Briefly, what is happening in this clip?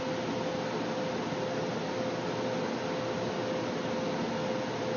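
A standing train's on-board ventilation and electrical equipment running: a steady rushing hum with a constant mid-pitched whine.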